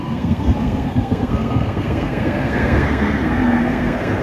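Fire engine's wail siren fading into the distance, its pitch falling slowly, then rising again about two seconds in, over a steady noise of passing road traffic.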